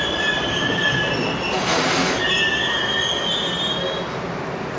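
R32 subway cars rolling along the platform, their steel wheels squealing in high steady tones over the rumble of the running train. A brief hiss cuts in about two seconds in.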